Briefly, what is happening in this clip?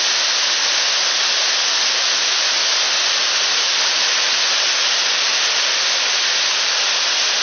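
Waterfall pouring down a rock face into a creek, running full and muddy with rainwater: a steady, even rush of falling water with no let-up.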